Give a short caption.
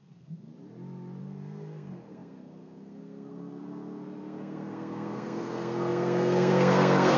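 2008 GMC Sierra 1500 pickup's V8 accelerating toward and past the listener.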